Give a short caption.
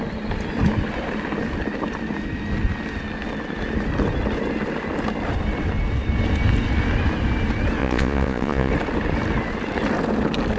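Wind buffeting the microphone over the rattle and tyre noise of an electric enduro mountain bike riding down rocky singletrack.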